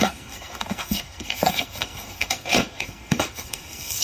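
Handling noise on a desk: scattered sharp clicks and light rustling, as of a cable and small objects being moved about. Three clicks stand out, one near the start and two close together about three seconds in.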